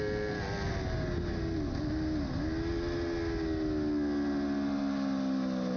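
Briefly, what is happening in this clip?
Aprilia sport bike engine revving hard through the gears, its pitch climbing and dropping sharply at each upshift.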